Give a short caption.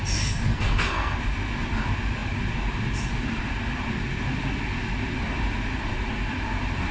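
A passenger railway carriage running along the track, heard from the rear end of the last coach.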